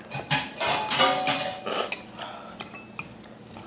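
Wooden chopsticks clinking and scraping against ceramic bowls as noodles are eaten, a dense run of clicks in the first two seconds, then only a few small taps.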